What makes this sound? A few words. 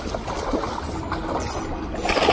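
water splash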